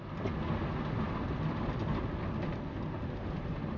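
Steady rumble of a campervan's tyres on a wet gravel road, heard from inside the moving van, with faint ticks of grit or rain.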